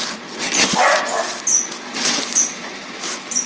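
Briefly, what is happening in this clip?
Scraping and handling sounds from brushing glue and stacking paperboard box pieces, in short scattered bursts.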